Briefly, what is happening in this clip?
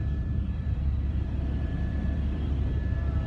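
Helicopter in flight heard from inside the cabin: loud, steady rotor and engine noise with a constant high whine.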